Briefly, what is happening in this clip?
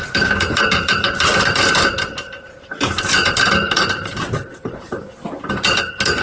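Hardware on a light bar and its mount being handled and adjusted: bursts of rapid clicking, ratcheting and light rattling, with a few short pauses.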